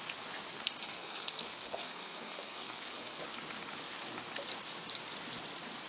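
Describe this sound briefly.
Steady rain falling, with many small, sharp drop impacts.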